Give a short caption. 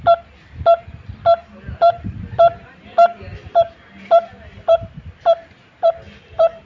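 A man imitating a barbet's call with his mouth.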